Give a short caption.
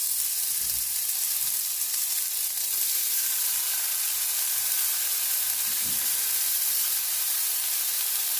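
Lemon slices sizzling in caramelized brown sugar in a nonstick frying pan, a steady high hiss, with a spoon now and then nudging and turning the slices.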